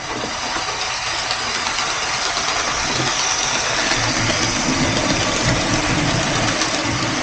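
HO scale model of an EMD F7A diesel locomotive running on the layout: a steady diesel engine running sound with a low pulsing throb, over a constant hiss of rolling wheels on track.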